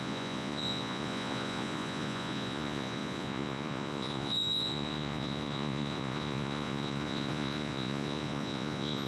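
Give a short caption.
Street traffic of motorbikes and cars running steadily.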